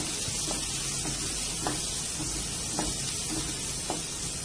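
Chopped onions, green chillies and curry leaves sizzling in hot oil in a nonstick kadai while a spatula stirs them, with a few short knocks and scrapes of the spatula against the pan.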